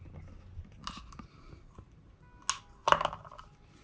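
Scissors cutting black heat-shrink tubing: a few short snips, the loudest a little after three seconds in.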